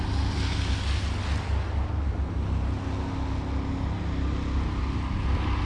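Traffic on a wet street: a steady low rumble, with a swell of tyre hiss from a passing car about half a second in.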